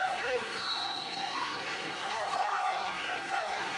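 Several voices calling out and shouting over one another in a large, echoing gym around a wrestling match. About a second in, a high steady tone sounds for roughly a second.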